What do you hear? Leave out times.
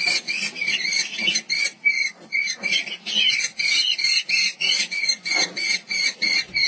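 Kestrels calling at the nest.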